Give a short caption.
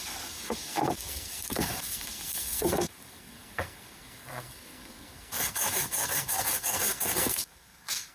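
Wood being handled and worked by hand: scattered knocks and scrapes.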